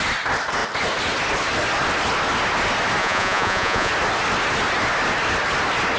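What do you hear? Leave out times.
Audience applauding. Two short loud bursts come first.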